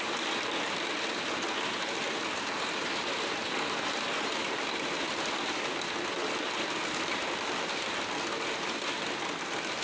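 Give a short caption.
Hard rain pelting steadily on a skylight roof window, a dense, even patter of drops striking the pane.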